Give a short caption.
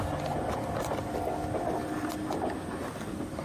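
Red Meitetsu 6000-series electric train running by at a distance, its motors humming in steady tones that step in pitch.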